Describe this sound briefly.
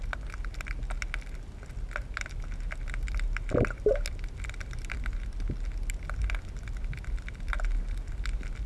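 Underwater crackling: a steady scatter of sharp clicks and snaps, with a few louder snaps along the way, over a low rumble of moving water.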